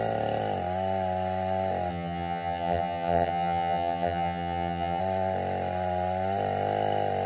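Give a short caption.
Chainsaw mounted in a Granberg Alaskan mill ripping lengthwise through an oak stump at full throttle.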